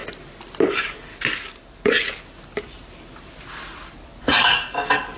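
A spoon knocking and scraping against a ceramic mixing bowl as thick quiche filling is pushed out into a baking dish: about five sharp knocks over the first three seconds, then a louder clatter near the end.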